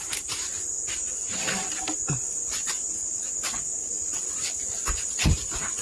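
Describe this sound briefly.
A steady high-pitched chorus of insects, with a few sharp wooden knocks as heavy ironwood slabs and offcuts are moved and dropped.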